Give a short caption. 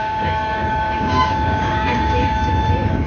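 Passenger train running, heard from inside the carriage: a low rumble under a steady whine of several held tones.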